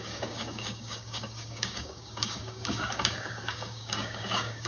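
Wooden tension screw of a spinning wheel being turned by hand: faint, irregular wooden clicks and rubbing, over a steady low hum.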